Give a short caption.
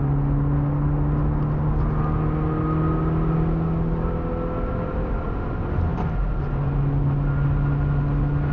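Hyundai Veloster N's turbocharged 2.0-litre four-cylinder engine droning steadily at highway cruise, heard from inside the cabin over road and tyre noise.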